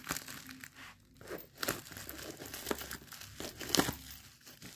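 Thick bubble wrap and plastic film crinkling and crackling as they are cut with scissors and pulled open by hand, with irregular sharp crackles, the loudest about four seconds in.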